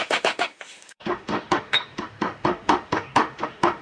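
Granite pestle pounding chillies, garlic and salt in a stone mortar (lesung batu): quick, regular strikes, a short break a little under a second in, then steady strikes at about four a second, grinding the sambal ingredients down to a paste.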